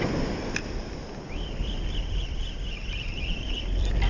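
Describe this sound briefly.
Surf and wind buffeting the microphone.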